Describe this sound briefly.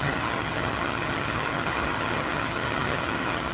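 Inline circulator pump on the primary circuit of a solar hot-water system running steadily: an even hum with a faint whine.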